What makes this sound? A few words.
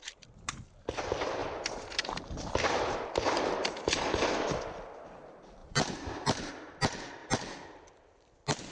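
gunshot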